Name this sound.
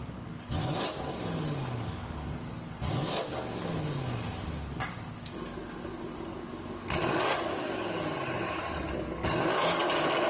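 car exhaust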